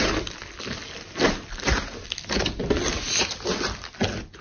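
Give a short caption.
Hands kneading, folding and stretching glossy slime mixed with clay, giving a dense run of small crackles and pops as trapped air breaks out of the slime.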